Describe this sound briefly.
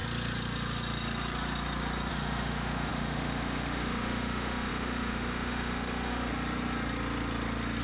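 Lawn mower engine running steadily, rising and falling a little in loudness.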